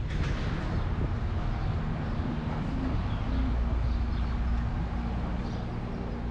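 Car's engine and tyre rumble heard from inside the cabin as it drives slowly along a city street, a steady low noise that gets deeper and stronger about halfway through.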